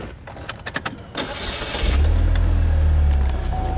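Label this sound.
car engine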